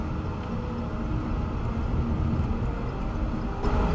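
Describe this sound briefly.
Car engine and tyres on snow, heard from inside the cabin as the car pulls away and drives in the snow.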